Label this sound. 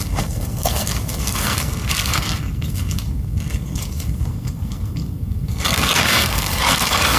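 plastic sheet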